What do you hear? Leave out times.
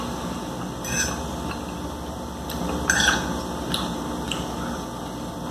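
Knife and fork clinking and scraping on a plate while food is cut and eaten: faint, scattered clicks.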